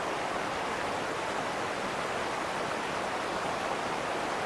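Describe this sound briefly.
Waterfall pouring down over rocks into a pool, with water rushing over the rocks below it: a steady, unbroken rush.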